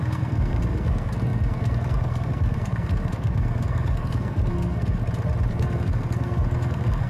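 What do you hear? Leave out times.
Motorbike engine running steadily while riding, its pitch shifting a little as the speed changes.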